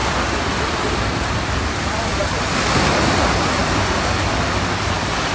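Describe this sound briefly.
Surf washing onto a sandy beach, mixed with wind rushing over the microphone.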